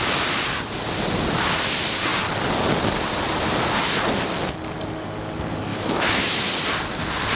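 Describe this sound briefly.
Loud, steady wind rush on the microphone of a Pegasus Quantum 912 flexwing microlight trike in flight, with its Rotax 912 engine running underneath.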